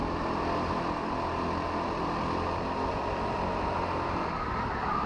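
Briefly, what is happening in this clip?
Sodi RT8 rental kart's small four-stroke engine running hard at racing speed, heard onboard, its note wavering slightly through the corners with another kart's engine close ahead.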